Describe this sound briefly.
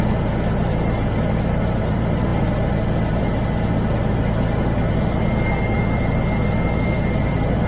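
MAN TGX truck's diesel engine running steadily under road noise, with a faint high whine coming and going in it.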